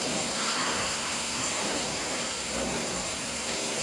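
Single-layer, five-rib roofing-sheet roll-forming machine running, steel sheet feeding through its forming rollers: a steady mechanical noise with a faint high whine.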